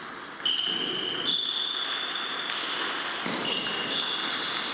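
Table tennis rally: the celluloid-type ball clicking off paddles and the table, about two to three sharp, ringing clicks a second.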